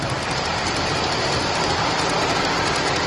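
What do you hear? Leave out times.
Steady, even din of a crowded exhibition hall, with no single sound standing out.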